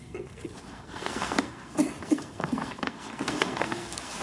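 A brown paper shopping bag rustling and crinkling as hands rummage inside it and pull out what it holds.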